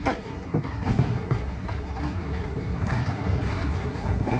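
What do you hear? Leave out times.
Peterbilt 520 garbage truck with a McNeilus ZR automated side-loader body manoeuvring.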